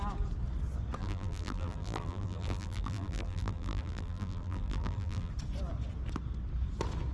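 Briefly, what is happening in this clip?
Tennis balls being struck by racquets and bouncing on a hard court during doubles rallies.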